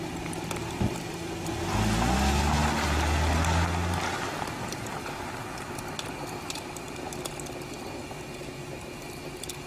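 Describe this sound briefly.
Car doors shutting with a few sharp knocks.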